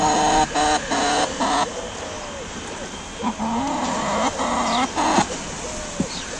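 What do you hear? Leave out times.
Animal calls in two spells, a few drawn-out pitched calls each.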